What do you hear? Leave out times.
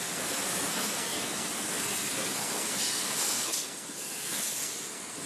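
Rotary rinsing and filling machine of an automatic PET water bottling line running, with a steady hiss of water spraying into and out of the bottles.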